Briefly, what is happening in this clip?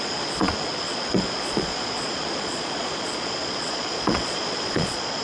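Steady high-pitched chirring of insects, like a cricket chorus.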